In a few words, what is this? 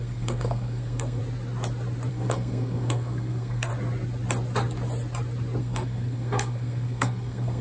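weaving loom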